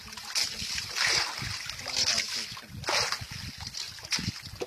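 Wet handline being hauled in hand over hand over a small boat's side, with water splashing: short swishing bursts about once a second.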